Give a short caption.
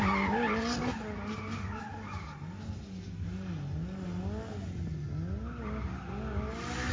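Car driven hard through a gymkhana course: the engine revs rise and fall again and again between short lifts, with tyres squealing in about five bursts as it slides through the turns.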